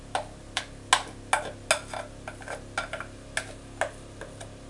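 Light, irregular clicks of a spatula tapping and scraping against a glass mixing bowl as the last of the batter is scraped out, about three a second, stopping about four seconds in.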